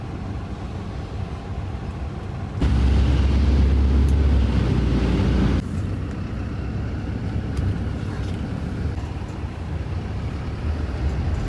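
Interior noise of a minibus: steady low engine and road rumble. A much louder, bassier stretch of rumble starts abruptly about two and a half seconds in and stops just as abruptly about three seconds later.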